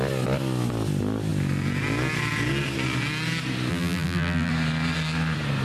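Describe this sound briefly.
Youth racing ATV engines revving up and down as the quads ride the course.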